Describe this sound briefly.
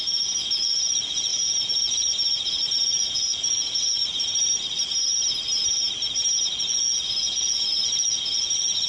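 A chorus of singing insects trilling steadily and without pause, in two high-pitched voices.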